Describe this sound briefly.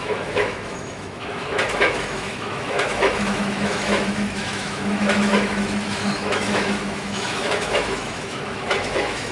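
Snack-chip weighing and packaging machine running.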